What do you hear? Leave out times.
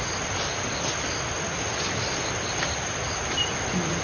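Steady high-pitched insect drone, such as crickets chirring.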